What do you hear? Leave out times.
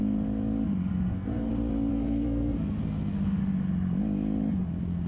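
Honda CRF150RB dirt bike's single-cylinder four-stroke engine under way, its pitch rising and falling again and again as the throttle is worked and gears change.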